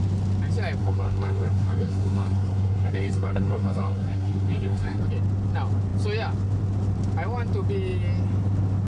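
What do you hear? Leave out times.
Steady low drone of a car's engine and road noise inside the cabin while driving in rain, loud enough to bury a voice.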